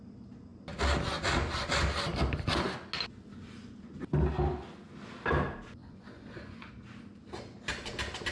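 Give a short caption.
Brass-backed backsaw crosscutting a narrow octagonal walnut stick held in a bench hook, in two runs of quick, short strokes. A couple of sharp wooden knocks fall between the runs, and light clicks of wood being handled follow.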